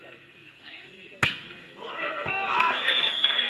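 A volleyball struck hard once about one and a half seconds in, then loud shouting from several players and spectators, with a couple of duller ball hits as the rally goes on.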